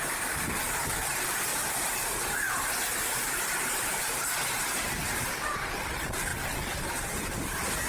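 Heavy rain falling, a steady hiss with street traffic mixed in.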